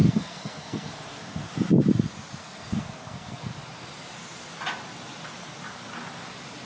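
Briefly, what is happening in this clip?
Wind buffeting an outdoor microphone in irregular low gusts.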